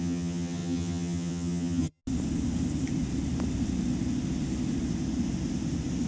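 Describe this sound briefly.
Steady low rumble of airliner cabin noise while taxiing: the jet engines at low taxi power and the air-conditioning.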